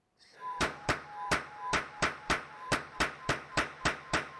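Small propane noise cannon firing repeatedly, about three sharp bangs a second, with its gas fed at 60 psi. A brief hiss about half a second in comes just before the first bang, and a faint steady whistle runs under the shots.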